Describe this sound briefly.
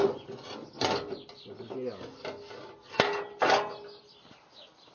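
Metal parts being handled and set down on a tractor's steel frame: about five sharp metallic knocks and clanks spread out, some ringing briefly.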